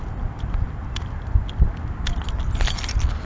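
Footsteps on a paved path with carried keys jingling, loudest about two and a half seconds in, over the low rumble of wind on the camera mic.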